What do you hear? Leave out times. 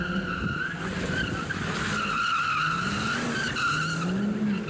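A tuner car doing donuts.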